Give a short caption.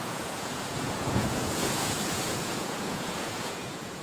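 Sea surf.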